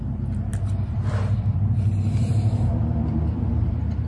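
Steady low rumble, with a brief soft hiss about one and a half seconds in.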